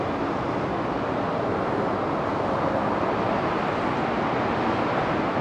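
Steady airport apron noise: an even roar of aircraft engines with no distinct events.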